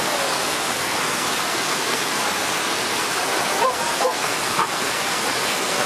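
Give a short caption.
Water rushing out of a stone mill dam's sluice and down a rocky stream in cascades: a steady, loud rush.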